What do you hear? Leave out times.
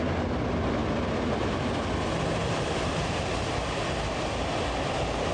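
Series E2 Shinkansen passing at high speed on an elevated track.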